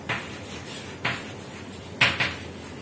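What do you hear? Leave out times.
Chalk writing on a chalkboard: a series of short strokes and taps at uneven intervals as a word is written out.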